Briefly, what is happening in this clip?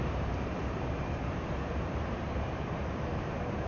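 Jet noise from an Airbus A310-304 climbing away after takeoff.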